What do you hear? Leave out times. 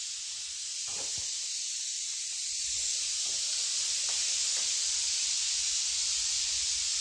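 A few handling knocks and rustles.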